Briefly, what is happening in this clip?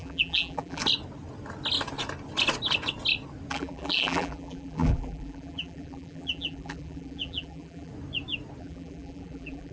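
Baby chicks peeping in short high chirps, some as quick trills.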